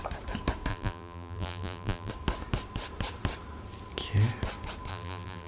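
Drawing tool scratching across the paper of a spiral sketchbook in short, irregular strokes, several a second, as a face's outlines are sketched.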